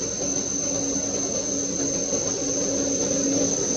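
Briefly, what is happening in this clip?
Steady high-pitched insect chorus.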